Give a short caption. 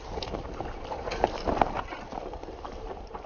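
Mountain bike ridden over a rough trail: tyre noise and a low rumble, with the bike knocking and rattling over bumps.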